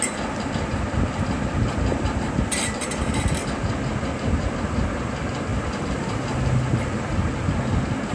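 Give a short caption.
Steady low rumbling background noise.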